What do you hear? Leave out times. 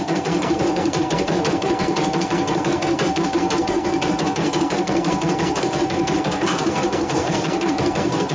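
Computerized embroidery machine stitching a design.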